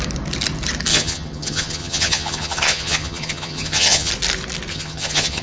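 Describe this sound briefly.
Foil booster-pack wrapper crinkling and being torn open by hand.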